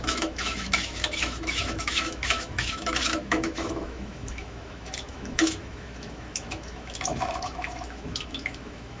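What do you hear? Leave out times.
A spatula stirring and scraping around a stainless steel pan of barbecue sauce being thickened with cornstarch, a quick run of scrapes and light taps against the pan.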